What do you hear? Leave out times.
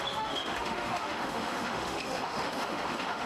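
Sumitomo S260F2 hydraulic excavator's diesel engine running steadily with a rattling clatter as the upper structure swings round.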